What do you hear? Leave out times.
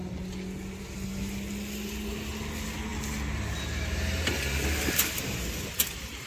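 Level-crossing barrier mechanism humming steadily as the barriers lift.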